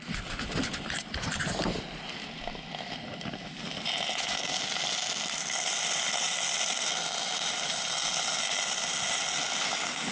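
Light clinks and handling knocks of a stainless steel camp pot, over a steady hiss that sets in about three and a half seconds in.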